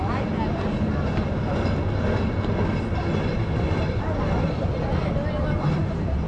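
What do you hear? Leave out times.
Busy city-square ambience: passersby talking over a steady low rumble of traffic.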